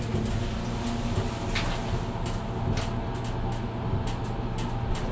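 Steady low hum with scattered faint clicks and ticks: quiet room tone.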